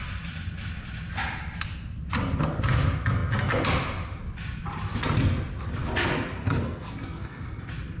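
Scattered thumps, knocks and light clicks of the garage door opener's rail being handled and pinned to the header bracket on the wall, over a low rumble.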